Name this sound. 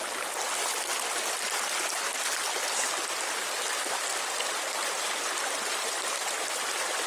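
creek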